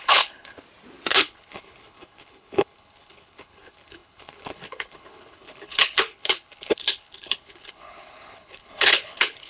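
Sharp clicks and knocks of a plastic drain pipe and wooden end piece being handled, with a quiet stretch in the middle. Near the end, duct tape is pulled off the roll and wrapped round the pipe, giving a short tearing crackle.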